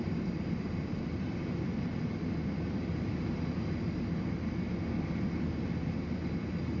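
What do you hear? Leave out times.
Jet airliner cabin noise in flight: engines and rushing air as a loud, even, low drone that does not change, with a faint steady high tone above it.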